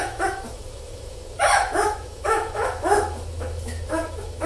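A two-week-old German Shepherd puppy crying in a string of about ten short, high whimpers.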